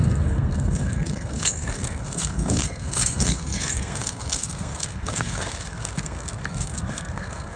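Footsteps through dry bunchgrass and sagebrush on a slope, a run of quick light clicks, crunches and rustles with no steady rhythm. A low rumble underneath is strongest at the start and fades.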